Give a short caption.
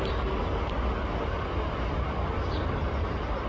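Electric commuter train running on the track and moving away, its rumble slowly fading.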